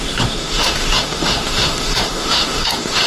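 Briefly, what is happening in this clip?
Spinning reel being cranked to retrieve a lure.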